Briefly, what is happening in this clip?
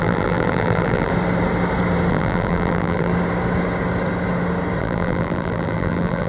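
Kubota M6040SU tractor's four-cylinder diesel engine working under load as it pulls a rotary cultivator through deep mud and water.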